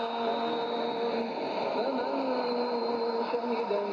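Qur'anic recitation heard over a shortwave AM broadcast: one voice chanting in long, slowly bending held notes under steady hiss and static.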